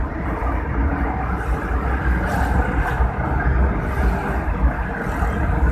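Steady low rumble of road and engine noise heard from on board a vehicle cruising along a highway, with a couple of short hisses a few seconds in.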